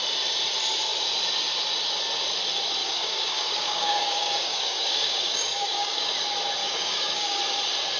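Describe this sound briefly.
Steady high-pitched drone of forest insects, unbroken throughout, with a couple of faint short chirps.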